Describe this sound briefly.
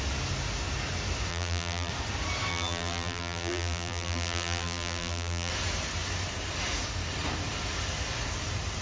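Oxygen thermal lance burning into the steel wall of a safe: a steady, loud hiss of the oxygen jet with a low rumble underneath.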